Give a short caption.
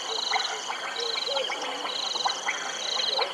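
Frogs and insects calling together.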